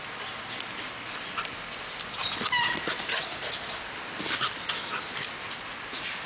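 Borzoi puppies, almost three months old, scuffling at play, with a short high-pitched cry about two and a half seconds in and scattered scrapes and clicks. A single sharp knock is the loudest sound, just before four and a half seconds in.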